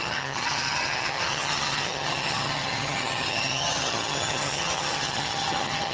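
Electric motors and gears of radio-controlled off-road cars whining as they run around a dirt track, the pitch rising and falling with the throttle.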